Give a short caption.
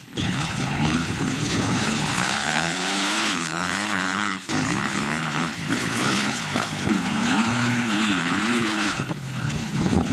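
Enduro dirt bike engines revving hard, the pitch climbing and dropping as riders accelerate and shift through the gears. The sound breaks off abruptly a few times where shots change.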